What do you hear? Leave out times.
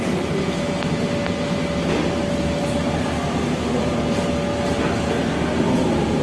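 Steady hum and hiss of room noise, like a running fan.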